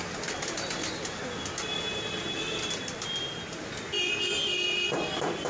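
Domestic pigeons cooing over steady background noise, with a few short, loud notes near the end. A steady tone comes in about four seconds in.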